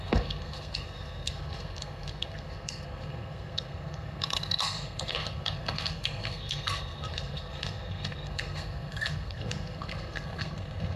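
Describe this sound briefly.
Close-up chewing of raw carrot: crisp crunches and wet mouth clicks in scattered clusters.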